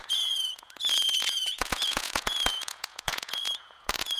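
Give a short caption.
Saturn missile batteries firing: a rapid string of small missiles, each giving a short high whistle and a sharp crack, over the crackle of a ground fountain.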